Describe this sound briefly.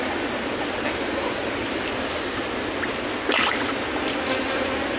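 Steady, high-pitched chorus of tropical forest insects droning without a break.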